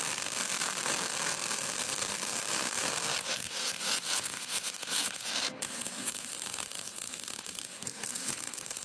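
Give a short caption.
MIG welding arc on steel tubing.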